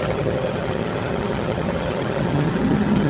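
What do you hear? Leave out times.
Forklift engine running steadily under a steady whine while it works a hydraulic boat-lift trailer.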